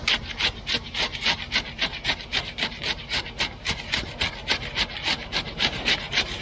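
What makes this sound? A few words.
trowel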